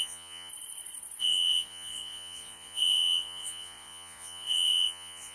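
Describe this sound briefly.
Night insect chorus: crickets trilling near one high pitch.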